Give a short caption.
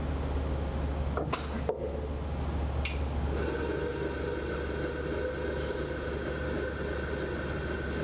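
Wilson Tool XSharp punch grinder running a grind cycle: a steady low motor hum with a couple of clicks.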